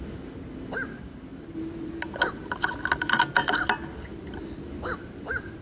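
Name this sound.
animal call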